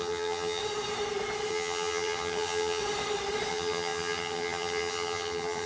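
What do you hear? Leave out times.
Amtrak passenger train's coaches passing at speed, with a steady rushing and rolling noise. A steady high tone with overtones is held over it.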